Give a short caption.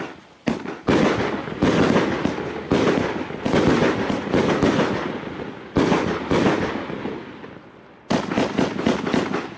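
A 100-shot, 30 mm consumer fireworks cake firing from close by.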